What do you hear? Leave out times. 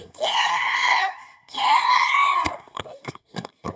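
Children shrieking and screaming in high voices.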